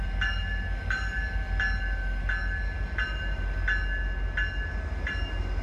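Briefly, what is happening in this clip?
GO Transit MP40PH-3C diesel locomotive pulling into the station, its deep engine rumble growing louder as it comes alongside.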